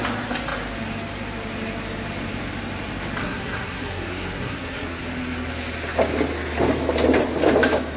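A Caterpillar 914K wheel loader's diesel engine running steadily as it moves in with its log grapple. From about six seconds in, irregular knocking and clattering of wooden logs rises over it, louder than the engine, as the grapple closes on the load.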